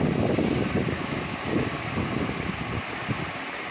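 Low, uneven rumble of air buffeting the microphone, like wind noise, easing off about three seconds in.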